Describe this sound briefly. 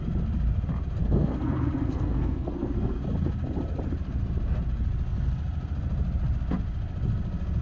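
Small fishing boat's outboard motor running under way, with wind buffeting the microphone.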